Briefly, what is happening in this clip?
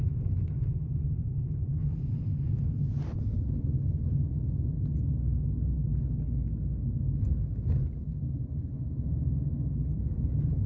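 Steady low rumble of road and engine noise heard inside a passenger van's cabin while it drives at highway speed, with a few faint clicks from the cabin.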